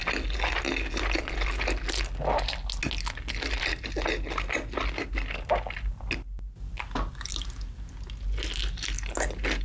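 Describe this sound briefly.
Close-miked chewing of crunchy sauced fried chicken: a quick, irregular run of crisp crunches and wet mouth sounds as the batter breaks up.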